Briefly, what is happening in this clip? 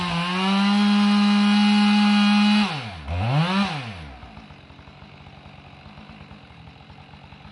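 Two-stroke chainsaw cutting into the trunk of a large pine being felled: it idles.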